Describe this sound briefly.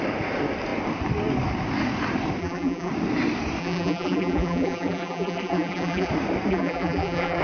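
Wind buffeting the microphone together with the steady hiss and scrape of a snowboard sliding over packed snow, from a camera carried by a rider on the move.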